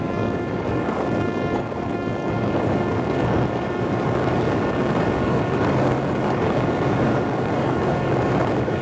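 Parrot Disco fixed-wing drone's electric motor and pusher propeller whining. The whine sweeps sharply up in pitch at the start and then holds a steady high pitch, over a rushing noise.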